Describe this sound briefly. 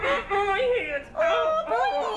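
A man's wordless yelling and whining in pain, the pitch swooping up and down, from a hand burned on a hot stove, with some giggling.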